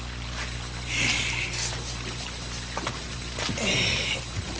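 Insects chirping at night in short high trills, two of them, about a second in and about four seconds in, over a low steady hum.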